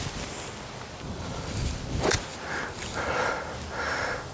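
A single sharp click of a golf wedge striking the ball, a little over two seconds in, over a faint outdoor background.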